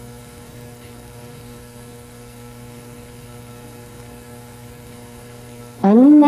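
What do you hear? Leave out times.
Steady electrical mains hum from the sound system in a pause of the adhan.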